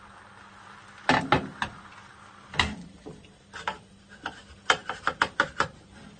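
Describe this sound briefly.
Beaten egg sizzling as it sets in an oiled square nonstick egg pan.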